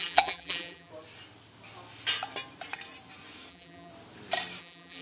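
Metal spatula clanking and scraping on a hot griddle as pre-cooked minced beef is reheated, with a light sizzle underneath. The loudest clank comes about half a second in, with more around two and a half seconds and again near the end.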